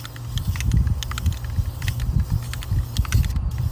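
Aerosol spray paint can being sprayed onto a canoe hull, a faint hiss with scattered light clicks, under a low rumble of wind buffeting the microphone that swells several times.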